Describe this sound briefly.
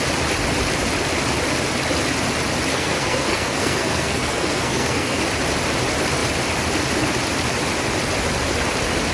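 A rocky stream rushing and tumbling over small cascades: a steady, unbroken rush of water.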